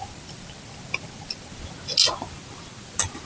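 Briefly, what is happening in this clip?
Scattered light metallic clicks and ticks from a hex key and the titanium clutch-cover bolts being loosened and handled.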